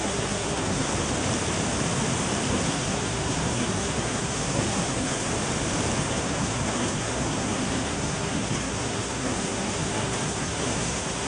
Tempelhofer Feld, Berlin, Deutschland - snow storm
heavy snow storm over Berlin today, the sound of wind and snow on dry leaves.
(SD702, AT BP4025)